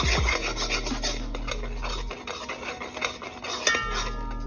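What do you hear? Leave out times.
Metal spoon scraping round the bottom of a metal pot in quick, rhythmic strokes, stirring sugar as it browns in oil.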